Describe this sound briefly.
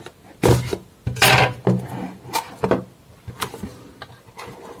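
Cardboard phone box being handled: a string of short scrapes and taps as the box is pushed, slid and turned over.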